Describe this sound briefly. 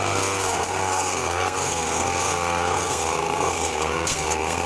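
Backpack brush cutter's small petrol engine driving its blade through undergrowth.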